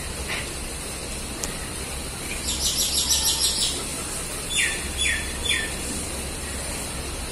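Small bird calling: a rapid, high chattering run of about ten notes, then three short high notes that slide downward, about half a second apart. Faint steady background hiss, with a sharp click at the very start.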